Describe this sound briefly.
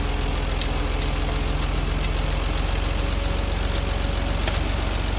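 Diesel engines of a Komatsu D31P bulldozer and a 5-ton dump truck running steadily at a low rumble.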